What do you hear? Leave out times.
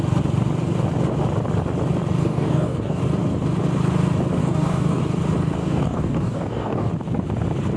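Motorbike engine running steadily at road speed, heard from on the bike, with wind noise on the microphone.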